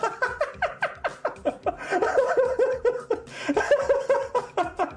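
A young male anime character laughing in a long run of quick, high-pitched 'ha-ha' pulses, several a second.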